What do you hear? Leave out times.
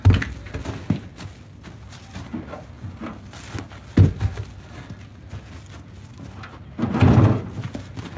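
Ash firewood rounds being pulled off a pickup's tailgate and set down on a woodpile, each landing with a dull wooden thunk.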